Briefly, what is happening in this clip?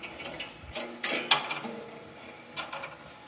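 Sharp metal clicks and clinks from parts being handled at a bandsaw mill's blade guide block.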